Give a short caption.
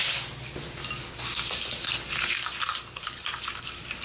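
A spoon stirring thick chili-paste sauce in a glass bowl, with irregular scraping and clicking against the glass.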